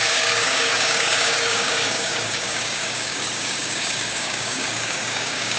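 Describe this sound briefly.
A mini dump truck tipping its load.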